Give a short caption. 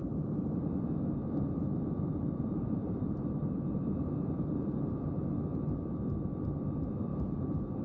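Cabin noise over the wing of an Airbus A320-214 as its CFM56-5B engines spool up for takeoff.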